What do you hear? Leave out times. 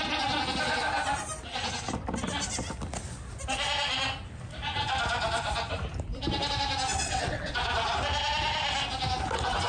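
Young goat kids bleating, a string of high, quavering calls that overlap and pause briefly between bursts.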